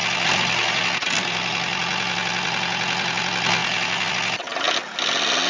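A small motor running steadily with an engine-like idle, the drive of a miniature DIY toy tractor. It dips briefly about four and a half seconds in.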